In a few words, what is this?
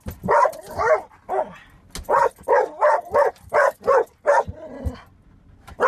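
dog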